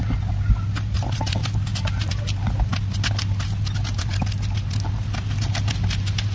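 Knife slicing through peeled raw patty pan squash held in the hand, chunks falling into a glass bowl: a quick run of many crisp little cutting clicks starting about half a second in, over a steady low hum.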